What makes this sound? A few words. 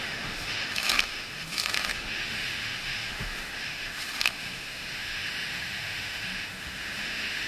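jet ski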